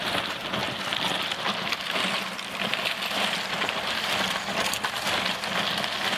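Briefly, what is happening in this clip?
A metal scraper shaves frozen ice cream off a rotating chilled drum, making a continuous dense crackling rasp.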